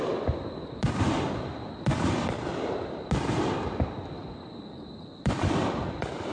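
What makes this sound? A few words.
fireworks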